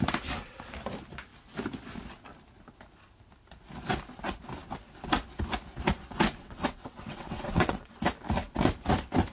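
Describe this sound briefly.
A cardboard box being cut along one side and handled: rasping cuts, scraping and rustling with many short clicks.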